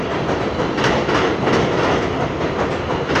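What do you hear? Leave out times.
An R188 subway train on the New York City Subway's 7 line runs alongside the platform with loud wheel clatter, rapid clicks over the rail joints and some wheel squeal.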